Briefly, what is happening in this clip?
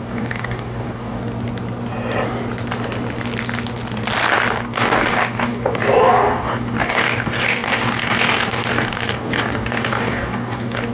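Plastic zip-top sandwich bag crinkling as it is handled, in bursts with quiet gaps between, over a faint steady low hum.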